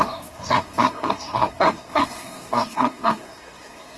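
Toulouse geese honking: about a dozen short, rapid honks in an uneven run, stopping a little after three seconds in.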